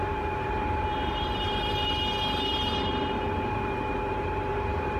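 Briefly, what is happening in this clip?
Schindler freight lift car travelling upward.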